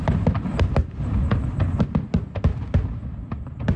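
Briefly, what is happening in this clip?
Aerial fireworks shells bursting: many sharp bangs in quick, irregular succession over a steady low rumble.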